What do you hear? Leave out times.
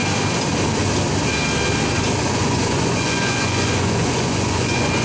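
Polygraph hook-thread book sewing machine running: a steady mechanical clatter.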